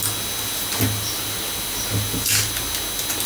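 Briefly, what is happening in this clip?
Scattered small clicks and taps.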